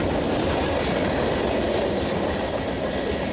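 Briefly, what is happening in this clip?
Freight train at a grade crossing. The diesel locomotive's air horn sounds.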